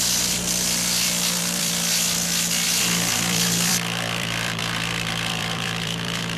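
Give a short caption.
Vermeer brush chipper's engine running steadily at speed.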